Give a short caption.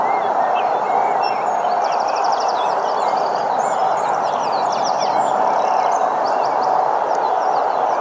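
Small songbirds chirping and singing, with short rapid trills every so often, over a steady rushing background noise.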